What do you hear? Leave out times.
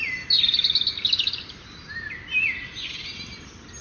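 Several songbirds singing, including phrases of rapid trilled notes.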